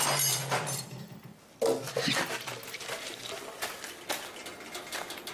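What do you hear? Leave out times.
Small metal objects clattering and clinking as they are rummaged through, in irregular rattles over a brief low hum.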